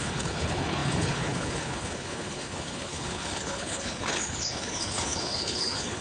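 Bicycle rolling along an asphalt street, with steady wind and road rumble. Two sharp knocks come about four and five seconds in, and a string of high chirps falls in steps near the end.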